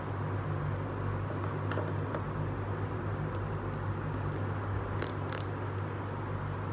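Light plastic clicks and taps from a toy plastic pill blister pack being handled in the fingers, with two sharper clicks close together about two-thirds of the way through. A steady low hum runs underneath.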